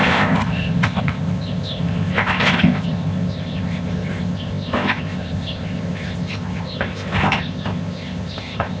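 A steady low hum with a few brief clatters and scrapes of kitchen utensils, spaced a couple of seconds apart, while food is prepared.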